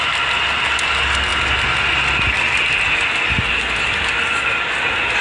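HO-scale model train running on the track: an Atlas Dash 8-40CW locomotive's motor and gears whir steadily, with fine clicking of wheels on rail. Two soft low thumps come a little before and after the midpoint.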